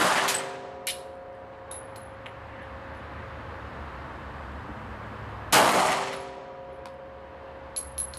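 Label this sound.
pistol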